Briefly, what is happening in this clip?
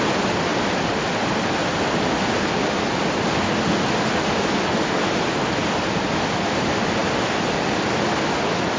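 Whitewater river rapids rushing, a steady loud wash of moving water.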